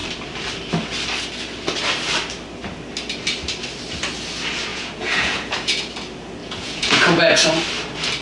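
Styrofoam packing foam rubbing and scraping as a large RC boat hull is lifted and set down onto a foam stand, with a few light knocks of handling.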